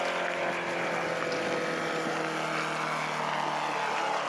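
Radio-controlled model airplane engine running at speed as the plane flies low past and climbs away, its note falling in pitch as it passes, with a higher tone rising near the end.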